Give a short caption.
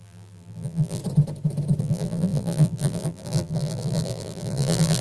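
A small pointed metal tool scraping and picking dried residue out of the recessed strap area of a rubber slide sandal's footbed, in three bouts of rapid scratching with short pauses between them.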